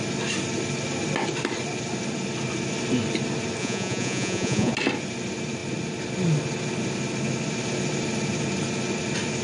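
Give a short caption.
A steady machine hum made up of several tones, with a few light clicks of a metal spoon against a ceramic bowl and brief eating noises.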